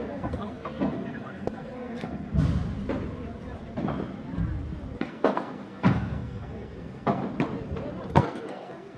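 Padel rally: sharp cracks of the ball struck by paddles, and off the court's glass walls, about one every second, with the loudest hit near the end, over background voices.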